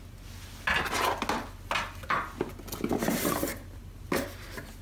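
Cardboard packaging being handled: clatters and rustles start sharply about a second in, then a sliding scrape as the cardboard insert is lifted out of the box, and a single knock near the end.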